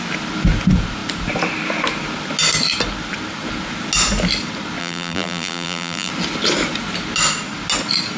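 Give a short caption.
Kitchen utensils and dishes clinking and knocking at irregular intervals, a dozen or so sharp knocks.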